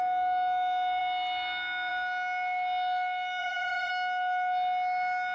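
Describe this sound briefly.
Federal Signal 2001-SRNB rotating electromechanical siren sounding a steady alert tone at one pitch.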